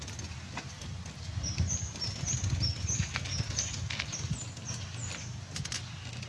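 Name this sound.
bird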